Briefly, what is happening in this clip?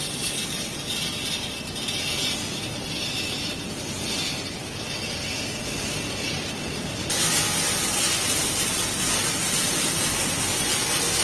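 Snack-chip production line machinery running steadily: conveyors and a rotating drum moving and tumbling chips, making a constant mechanical din.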